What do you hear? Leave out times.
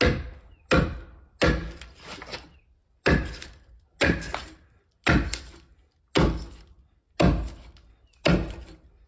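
Hand axe hewing the side of a fresh, barked log flat.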